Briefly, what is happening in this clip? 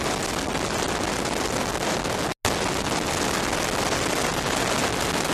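Wind buffeting the microphone of a moving Kawasaki KLR650 dual-sport motorcycle, with its single-cylinder engine running underneath as a steady noisy rush.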